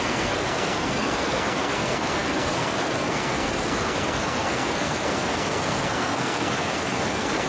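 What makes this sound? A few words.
noise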